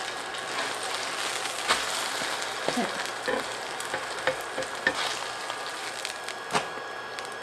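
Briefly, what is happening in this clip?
Chive pancake sizzling in oil on a flat induction grill pan.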